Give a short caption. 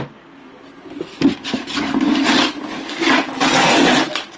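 Shrink-wrapped cardboard trading-card boxes being handled: irregular crinkling and scraping of plastic and cardboard, with sharp knocks as the boxes are moved and set down.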